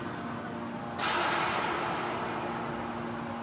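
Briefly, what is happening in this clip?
Hydraulic metal baler running with a steady, even machine hum.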